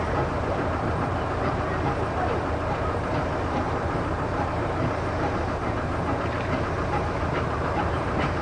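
Small 0-6-0T steam tank locomotive working slowly with a rake of goods vans, steam escaping at its cylinders, with a steady rush of noise and a few faint clicks and clanks.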